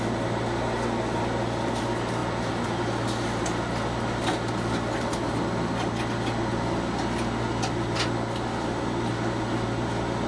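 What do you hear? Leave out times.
Steady electrical hum and running noise inside the cab of a JR Kyushu 415 series electric multiple unit.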